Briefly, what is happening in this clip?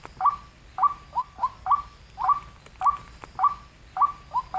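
White-breasted waterhen calling.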